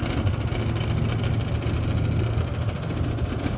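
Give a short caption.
A 1986 Chevrolet C60 medium-duty truck engine idling steadily.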